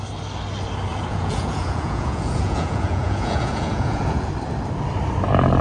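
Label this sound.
train horn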